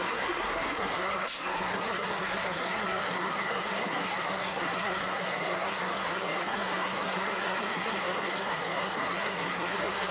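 Diesel locomotive idling with a steady low hum and engine noise. A single sharp click comes about a second in.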